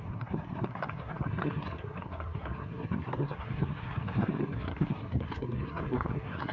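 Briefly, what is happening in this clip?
Wind buffeting the microphone: a loud, unpitched low rumble with constant flutter and gusty surges.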